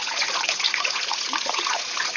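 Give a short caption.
Water trickling steadily, with small drips and splashes.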